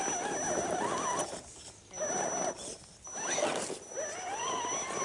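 Axial Jeep Wrangler RC crawler's small electric motor and geared drivetrain whining in throttle spurts, the pitch rising and falling with motor speed. There are several short spurts with brief gaps, then a longer rising one near the end.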